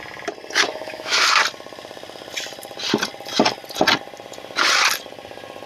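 Knocks and thuds on a wooden country boat's hull as a man moves about and handles things inside it: four sharp knocks, the last three close together, with two short scraping noises between.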